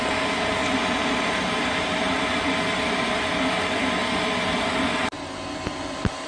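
Self-built 3D printer running a print: a steady whirring noise with two steady tones. The noise drops suddenly to a quieter level about five seconds in, and there is a single sharp click near the end.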